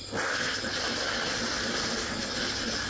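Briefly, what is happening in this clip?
A couple of sharp clicks.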